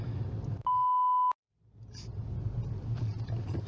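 Steady car-interior road and engine rumble, broken about a second in by a loud single-pitch bleep of just over half a second, the kind dubbed in to censor a word. It cuts off sharply into a moment of dead silence before the rumble comes back.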